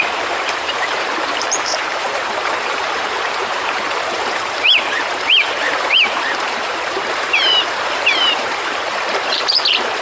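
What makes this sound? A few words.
bird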